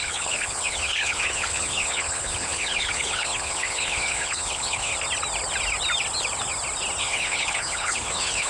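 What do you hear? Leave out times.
Many baby chicks peeping, a dense run of short, high chirps that each slide down in pitch, over a steady high drone of insects.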